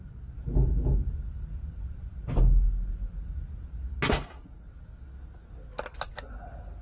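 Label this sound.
air pistol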